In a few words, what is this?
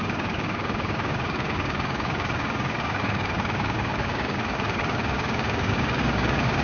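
traffic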